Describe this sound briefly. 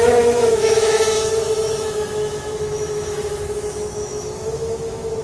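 Hovership MHQ 3D-printed quadcopter in flight: a steady whine from its electric motors and propellers, the pitch wavering slightly as the throttle changes.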